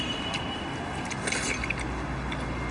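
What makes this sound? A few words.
slurping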